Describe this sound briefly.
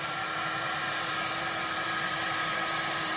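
Turbofan engines of a twin-engine Airbus A330 jet taxiing toward the listener, a steady engine whine with several held tones over a rushing noise.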